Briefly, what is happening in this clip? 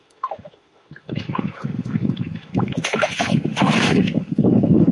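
Hooked speckled trout thrashing and splashing at the water's surface as it is brought in close.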